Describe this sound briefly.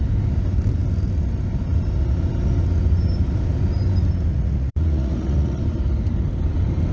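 Police motorcycle engines running together in a riding formation, a steady low rumble.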